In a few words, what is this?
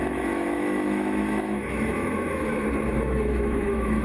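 race truck engine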